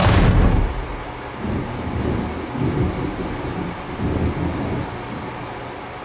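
A single loud bang a moment in, fading within about half a second, followed by quieter low thumps and rumble.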